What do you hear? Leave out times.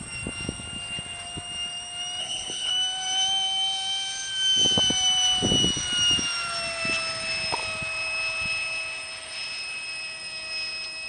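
Electric ducted fan of a radio-controlled F-4 Phantom model jet flying high overhead.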